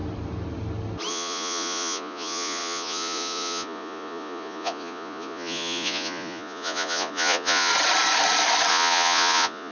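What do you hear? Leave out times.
Short bursts of workshop tool noise split by cuts.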